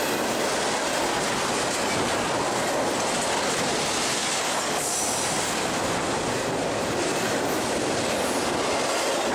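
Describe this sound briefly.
BNSF double-stack container train's well cars rolling past at speed close by: a steady loud rumble of steel wheels on rail, with repeated clacks as the wheels pass over the track.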